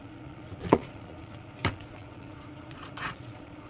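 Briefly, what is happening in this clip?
Chef's knife scoring a whole raw captain fish on a bamboo cutting board: irregular scraping and slicing through the scaly skin, with sharp taps of the blade against the wood.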